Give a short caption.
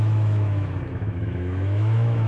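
Snowmobile engine running under the rider, its pitch holding steady between several brief rises and dips as the throttle is eased off and opened again.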